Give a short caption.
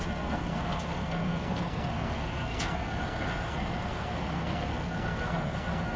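A Farmall tractor's four-cylinder engine running steadily under load as it pulls a loaded manure spreader wagon.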